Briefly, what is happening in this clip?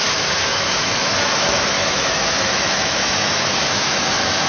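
Automatic carpet overlock machine running as it serges a carpet edge with binding tape: a steady mechanical whir over a low motor hum.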